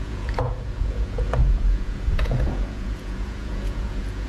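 Small clicks and taps from a Michael Kors MK8295 wristwatch and its plastic movement spacer being handled, with a dull low knock about one and a half seconds in, over a steady low hum.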